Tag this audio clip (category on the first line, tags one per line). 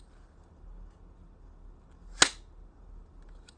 Sound effects > Objects / House appliances
Blue-brand
Blue-Snowball
close
lantern
lift
light
luminar
open
outdoor